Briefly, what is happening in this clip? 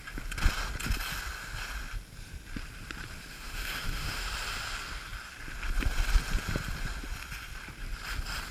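Skis sliding and scraping over groomed piste snow through a run of turns, rising and falling in loudness with each turn.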